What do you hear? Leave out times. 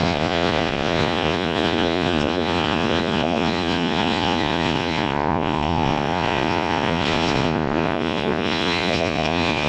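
Steady wind rushing over the microphone, with a few faint ticks.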